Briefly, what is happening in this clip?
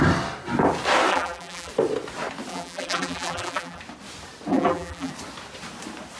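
Irregular knocks, thumps and footsteps of barn chores in a horse stall.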